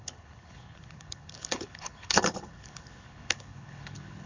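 Stiff plastic blister packaging crackling and snapping as it is cut and pried open with a utility knife, in scattered clicks with the loudest crinkling about two seconds in. A low steady rumble of road traffic runs underneath.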